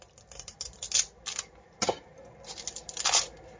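Rustling and clicking as a tube of vanilla beans and its packaging are handled and pulled open, with a few sharper clicks spread through.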